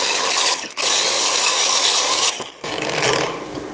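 Cordless angle grinder with a wire wheel brushing a flux-core weld bead on steel plate: a harsh scraping hiss in three passes, broken by two short pauses about a second in and near three seconds in, then fading.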